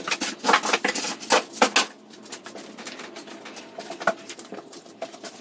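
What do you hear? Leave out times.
Cardboard packaging and paper being handled and set down on a cloth-covered table.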